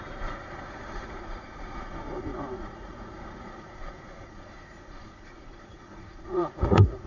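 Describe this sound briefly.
Slow motorcycle ride through city traffic.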